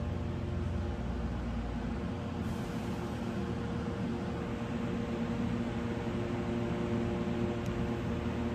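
Steady mechanical hum with a few held tones, and a low rumble underneath that fades out about two seconds in.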